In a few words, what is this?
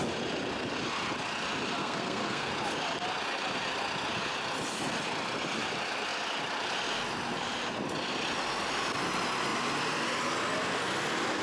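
fire engine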